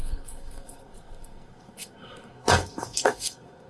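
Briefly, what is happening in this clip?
Concrete sidewalk slabs being broken up with hand tools: a series of sharp, loud cracks of steel striking concrete at irregular intervals.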